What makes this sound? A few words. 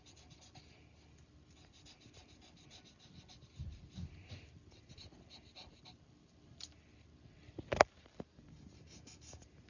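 marker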